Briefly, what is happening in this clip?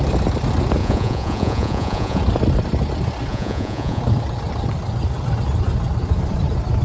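Open dune buggy's engine running as it drives over a bumpy dirt road, with wind rumbling on the microphone.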